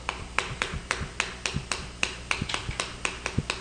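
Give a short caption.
Chalk writing on a chalkboard.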